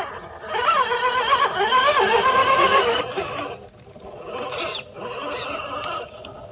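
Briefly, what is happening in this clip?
Electric motor and gear drivetrain of an RC4WD Trailfinder 2 scale rock crawler whining, the pitch rising and falling with the throttle as it crawls over rocks.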